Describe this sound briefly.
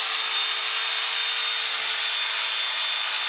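Corded electric sheep-shearing clippers running steadily as they cut through a sheep's fleece.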